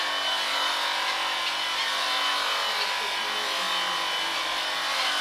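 Electric sheep-shearing handpiece running steadily as it cuts through a sheep's fleece, a constant motor buzz with a thin high whine.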